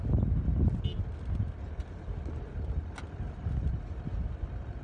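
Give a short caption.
Off-road vehicle running across rough desert ground: a continuous low rumble with crackles and gusts.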